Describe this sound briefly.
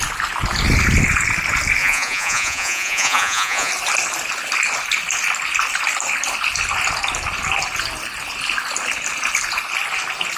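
Shallow water splashing and trickling as a fine-mesh net is dragged through it by people wading, with many small crackling splashes.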